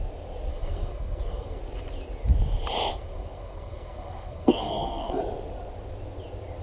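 Outdoor river-bank ambience: a steady low rumble of wind on the microphone, broken by two short noises about two and a half and four and a half seconds in.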